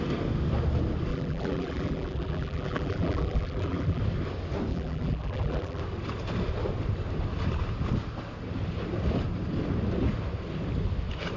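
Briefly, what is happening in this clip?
Wind buffeting the microphone in gusts, over choppy sea water moving against the jetty below.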